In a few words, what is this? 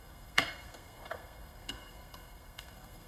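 cutlery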